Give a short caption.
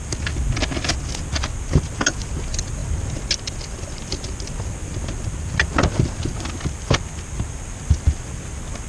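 Scattered light clicks and taps of gloved hands handling a small metal fitting on a clear fuel-line tube, a few sharper knocks among them, over a steady low hum.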